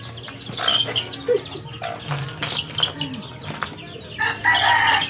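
Gamefowl chicks peeping in a continual run of short, high, falling chirps, mixed with chicken clucks. A louder chicken call comes near the end.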